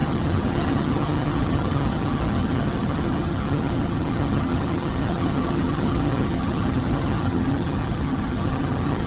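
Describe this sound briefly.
Steady flight-deck noise of a Boeing 737-800 in flight: a loud, even rush with a low hum underneath.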